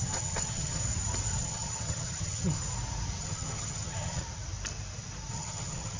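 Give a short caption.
Insects droning: one steady, high-pitched, unbroken buzz.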